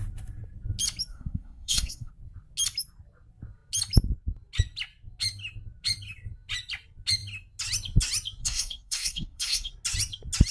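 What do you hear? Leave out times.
Long-tailed shrike singing energetically in fast, chattering runs of short, sharp high notes, broken by brief pauses.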